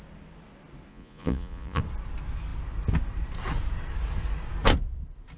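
Skoda Octavia RS245's turbocharged 2.0 TSI engine through a Milltek and Borla aftermarket exhaust, heard from inside the cabin at the rear seat: a low rumble and drone that swells about one and a half seconds in. Several sharp knocks come through it, the loudest near the end.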